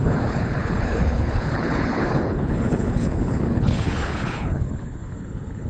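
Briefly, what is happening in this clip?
Rushing wind on the microphone of a camera mounted on an electric RC glider's wing in flight, a steady noisy roar of airflow that swells and eases as the model manoeuvres and drops away briefly late on.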